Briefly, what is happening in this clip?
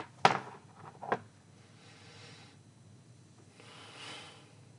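A few light knocks and clicks.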